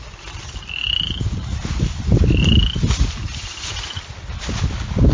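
Three short, rising, high-pitched trilled calls from a small animal, about a second and a half apart. Gusts of wind buffet the microphone with a low rumble, loudest in the middle and near the end.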